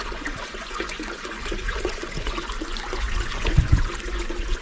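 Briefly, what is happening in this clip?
Water running with a steady rushing sound, broken by a few sharp knocks.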